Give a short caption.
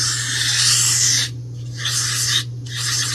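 Sharpie King Size permanent marker drawing on paper.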